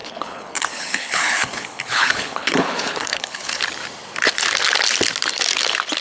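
Packaging crinkling and rustling as it is handled and unwrapped by hand, with scattered sharp clicks. It grows busier and louder in the second half.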